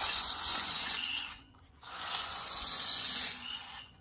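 Power drill boring into steel with a harsh, high-pitched grinding squeal, in two bursts of about a second and a half with a short pause between. The cheap bit's edges are dull and it is barely cutting.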